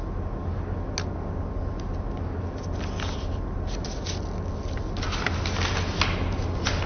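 Paper sheets and a box of photographic paper being handled on a tabletop: soft rustles, slides and a few light taps over a steady low hum, with the rustling growing louder in the last couple of seconds.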